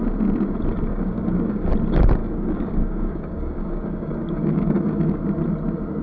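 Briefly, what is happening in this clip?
Scooter engine running at cruising speed with road and wind noise, heard from a camera mounted on the bike, its pitch shifting now and then with the throttle. A few sharp knocks stand out above the steady noise.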